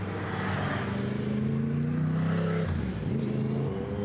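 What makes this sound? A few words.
motorcycle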